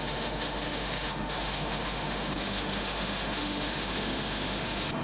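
Airbrush spraying paint: an even hiss that breaks off briefly about one and a half seconds in, then runs on until it stops near the end.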